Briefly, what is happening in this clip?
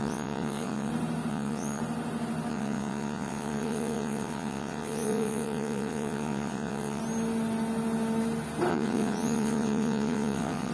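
Komatsu PC200 hydraulic excavator's diesel engine running under load with a steady hum that grows stronger for stretches as it digs and swings. A few sharp knocks of the bucket on rock.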